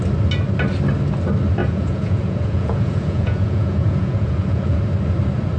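Wooden spatula stirring pork knuckle and radish chunks in a metal pot, giving a few light knocks and scrapes against the pot, over a steady low rumble.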